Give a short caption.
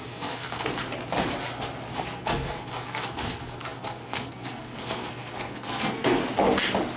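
Light-contact kung fu sparring: irregular slaps and thuds of strikes, blocks and footwork on the mats.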